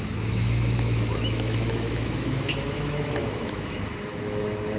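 Ice cream truck's engine running with a steady low hum as the truck pulls away. About four seconds in, a few held pitched tones come in over it.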